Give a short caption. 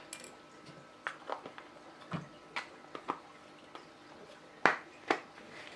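Plastic powder-food tubs, lids and a small measuring spoon being handled on a wooden table.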